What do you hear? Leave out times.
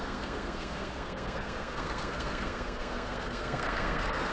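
A black Mercedes-Benz S-Class V12 sedan and the cars of its convoy drive off, over a steady low rumble.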